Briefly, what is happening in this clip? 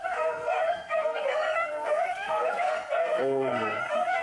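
A pack of beagles baying in full cry as they trail a rabbit by scent, many voices overlapping without a break.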